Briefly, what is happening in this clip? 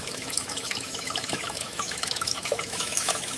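Shallow stream water trickling over rocks, with small drips and splashes as a hand moves about in the water among the stones.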